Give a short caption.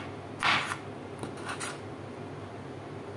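A knife chopping firm watermelon rind into cubes on a wooden cutting board.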